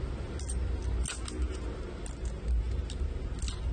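Thin steel pry blade clicking and scraping as it is worked along the seam between a Samsung Galaxy A20's back cover and frame. Irregular sharp clicks, the loudest a little over a second in.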